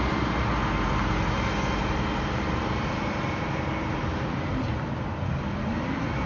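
A car drives off down a residential street, its low rumble and tyre noise fading over the first few seconds. Under it, a distant Mack LR diesel garbage truck runs steadily.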